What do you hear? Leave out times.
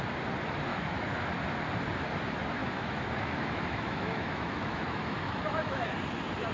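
Swollen, muddy floodwater rushing in a river: a steady noise of fast-flowing water.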